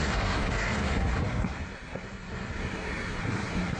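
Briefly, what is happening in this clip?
Car cabin noise while driving: a steady low engine hum over tyre and road noise.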